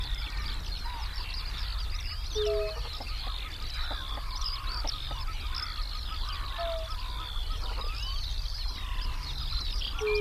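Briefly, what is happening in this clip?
Wetland birds calling.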